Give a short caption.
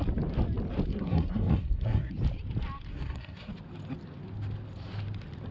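Husky moving about with an action camera strapped to her back: a quick, continuous run of footfall knocks and harness jostling right on the microphone, over a low rumble.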